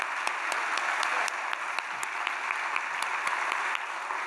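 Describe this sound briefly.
Audience applauding.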